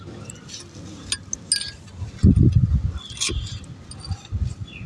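Hand trowel scooping potting soil and tipping it into a clay pot: light clinks and scrapes, then low, dull rustling thuds of soil dropping in about two and a half seconds in.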